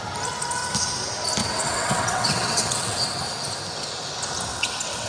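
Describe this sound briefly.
Basketball game in play: the ball bouncing on the court and sneakers squeaking again and again, with players' voices calling out.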